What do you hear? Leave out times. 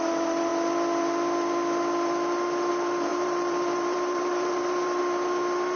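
Onboard sound of an E-flite Piper Cherokee RC plane's brushless electric motor and propeller running on a 4S battery: a steady whine with several tones.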